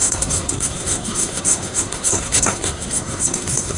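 White radish being grated by hand on a stainless steel grater: faint, rhythmic scraping strokes, about three a second.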